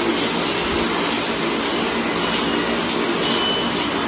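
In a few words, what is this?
water spray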